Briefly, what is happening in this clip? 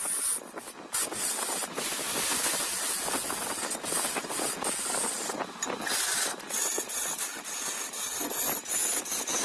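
Wood spinning on a lathe being scraped: a continuous, rough, uneven scraping hiss.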